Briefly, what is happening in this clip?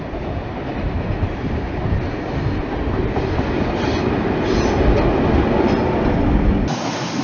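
Steam-hauled trains passing.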